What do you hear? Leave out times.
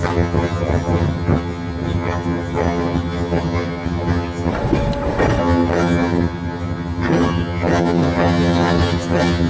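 Rajdhani Express coaches rolling slowly through a station, their wheels clacking over rail joints and points over a steady rumble.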